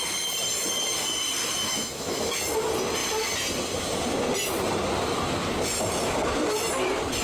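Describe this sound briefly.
Freight train of covered hopper cars rolling past on a curve, its wheels squealing against the rails in several steady high tones, over the rumble and clatter of the wheels on the track.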